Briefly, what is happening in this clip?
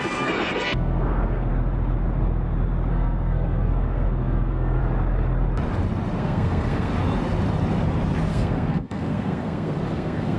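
Outdoor waterfront noise with wind on the microphone, broken by several cuts.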